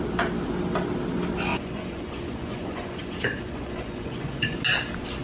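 A few light clicks and clinks of a fork against a ceramic plate, the sharpest about five seconds in, with a low steady hum under the first second or two.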